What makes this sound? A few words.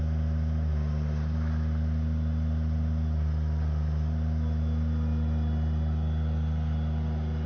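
skid-steer loader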